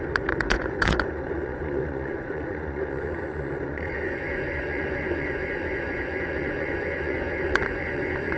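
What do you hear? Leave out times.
Bicycle riding along an asphalt road, heard from a bike-mounted camera: steady wind and tyre noise, with sharp clicks and rattles from the bike over bumps.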